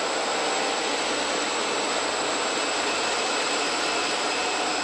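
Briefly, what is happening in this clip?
EMD diesel locomotives hauling a loaded coal train under heavy throttle, engines running hard, with steady high-pitched squealing tones over the noise.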